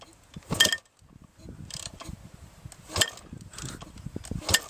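Honda CR500 two-stroke single being kick-started: four kicks, each with a sharp clack and the ratcheting rattle of the kickstart mechanism, and the engine does not catch.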